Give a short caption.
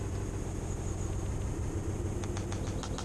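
Quick, dry clicks of a European goldfinch pecking and cracking seed at a plastic tube feeder close to the microphone.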